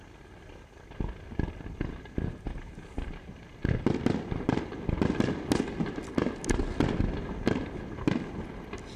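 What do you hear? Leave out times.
Star mine fireworks barrage over the sea.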